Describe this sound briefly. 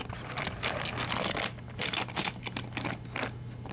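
Toy trains clicking and clattering against a plastic toy track set and its turntable as they are pushed and moved by hand: a run of many small sharp knocks and rattles.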